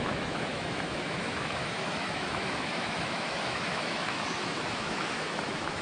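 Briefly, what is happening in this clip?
Mountain stream rushing over rocks, a steady, even noise.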